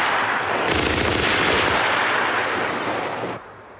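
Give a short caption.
Dense automatic gunfire, with rapid bursts of machine-gun fire crackling over a continuous din of shots.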